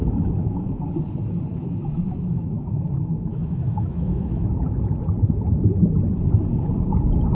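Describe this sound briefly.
Scuba divers breathing through their regulators underwater.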